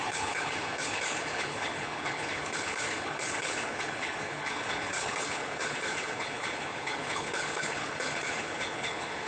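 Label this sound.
passenger train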